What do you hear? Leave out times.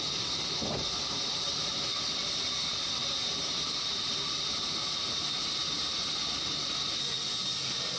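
Large vertical band saw running with a steady, high hiss as it cuts a mahogany log.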